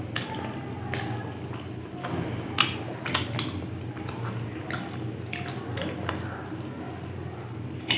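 Two people chewing steamed momos (dumplings), with scattered wet lip smacks and mouth clicks, the sharpest a little over two and a half seconds in, over a steady low hum.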